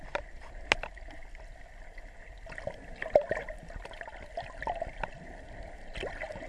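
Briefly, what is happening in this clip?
Underwater sound through a GoPro waterproof housing just below the surface: muffled water gurgling and sloshing, with irregular sharp clicks and pops over a steady hum.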